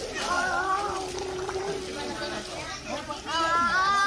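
Children's voices calling out while playing in a swimming pool, with a louder, high-pitched child's call rising near the end.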